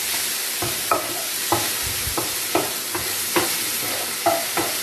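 Sliced mushrooms sizzling as they fry golden-brown in a non-stick frying pan, stirred with a wooden spatula: a steady sizzle with irregular scrapes and taps of the spatula against the pan, about every half second.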